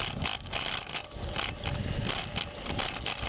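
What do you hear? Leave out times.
Dog scooter rolling over a concrete path, its vibration carried through the handlebar mount into the camera: a steady rumble with a rapid, irregular rattle of clicks.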